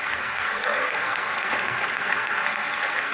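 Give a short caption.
Audience applauding.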